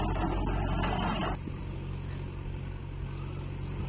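Mahindra 575 DI 45 hp diesel tractor running steadily with a 36-blade rotavator churning soil. About one and a half seconds in, the loud churning noise drops away abruptly while the engine keeps running.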